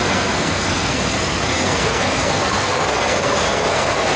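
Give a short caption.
High-pressure water jet from a self-service car wash lance spraying a car, a steady rushing hiss.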